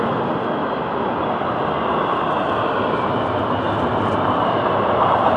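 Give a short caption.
Florida East Coast Railway intermodal freight train's double-stack container well cars rolling past at about 40 mph: a loud, steady rumble of steel wheels on the rails.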